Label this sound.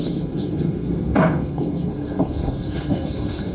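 knock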